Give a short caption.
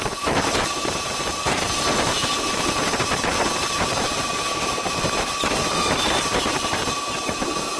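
Thunderstorm sound sped up twentyfold: wind and rain squeezed into a steady hiss full of brief crackles.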